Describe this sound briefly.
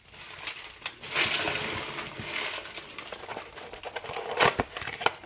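Plastic shrink-wrap crinkling and tearing as a baseball card blaster box is unwrapped and opened, with sharp clicks and rustling of the cardboard box and foil card packs being handled.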